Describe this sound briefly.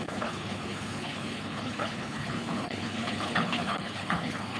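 Hydraulic excavator's diesel engine running under load while it digs, with irregular clattering and scraping of the bucket in sandy soil.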